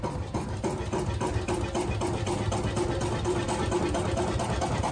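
An engine idling with a steady, regular beat, the beats coming closer together about two seconds in.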